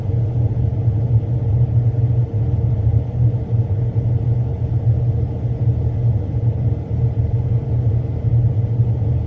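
Steady low machine hum, as of a small motor or fan running, with a single close knock near the end.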